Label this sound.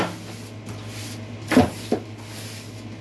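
household knocks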